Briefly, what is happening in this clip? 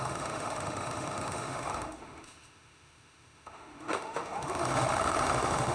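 Electric sewing machine stitching a seam through quilt-block fabric.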